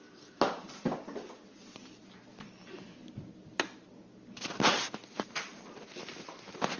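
Camera handling noise: irregular sharp knocks and rustles as the device is grabbed and moved, with a denser burst of rubbing and clatter about four and a half seconds in.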